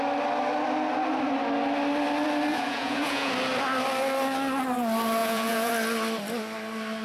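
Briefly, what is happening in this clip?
Hill-climb race car engine running hard up the course, its pitch sweeping up and down with throttle and gear changes.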